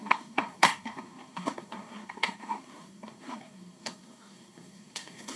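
Plastic pieces of a 3D jigsaw puzzle ball clicking and tapping as the ball is turned and a loose piece is handled: a few sharp, irregular clicks, the loudest about half a second in.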